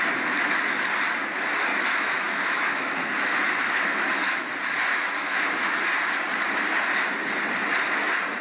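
Hurricane-force wind blowing steadily with driving rain, a loud continuous rush with no let-up.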